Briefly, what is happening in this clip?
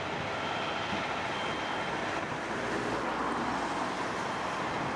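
Fire truck's diesel engine running steadily inside the station bay, a loud continuous rumble.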